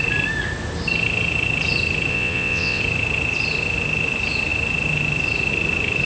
草楠, 桃米里 - bird and Insect sounds
bird and Insect sounds, in the woods
Zoom H2n MS+XY
Puli Township, Nantou County, Taiwan, 5 May, 09:59